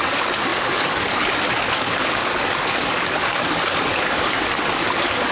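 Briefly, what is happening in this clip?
Small rocky stream babbling and splashing as water spills over stones in a little cascade, a steady sound with no breaks.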